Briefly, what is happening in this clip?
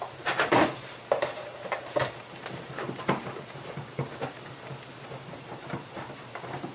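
Screwdriver working screws out of a plastic converter-box case, and the box being handled on a workbench: scattered light clicks and taps.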